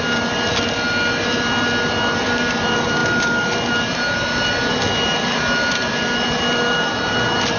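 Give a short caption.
Ryobi RBV3000CESV corded electric blower-vac running in vacuum mode: a loud, steady motor whine with a crackle of dry leaves being sucked in and chewed up by the mulching impeller.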